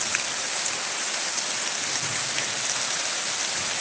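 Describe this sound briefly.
Heavy rain falling steadily onto open ground, gravel and puddles, a constant even hiss of drops.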